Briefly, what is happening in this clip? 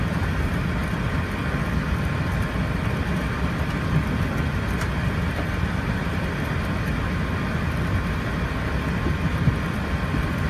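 Steady cabin noise inside an Airbus A380 during pushback: a low rumble and hiss with a faint steady tone.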